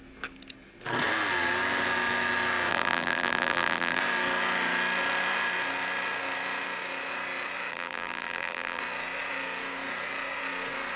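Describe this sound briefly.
Heavy-duty immersion (stick) blender running steadily in a bucket of liquid soap mixture.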